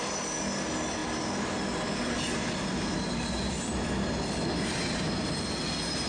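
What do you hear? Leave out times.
A freight train hauled by diesel locomotives approaches and passes close by, its engines and wheels growing louder.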